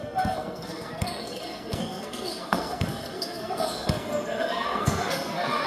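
Basketball being dribbled on a hard court, a series of short bounces at uneven spacing, under the murmur of spectators' voices.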